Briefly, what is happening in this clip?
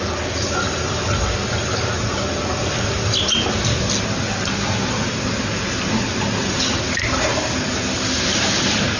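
Tap running a thin stream into a full bathtub, a steady pouring of water. A few sharp knocks and louder splashes and sloshing come as a person moves and sits down in the water.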